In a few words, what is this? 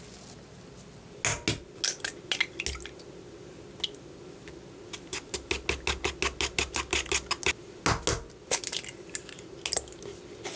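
chopsticks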